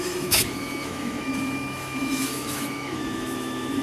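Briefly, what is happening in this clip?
Creality Ender 3D printer running a print.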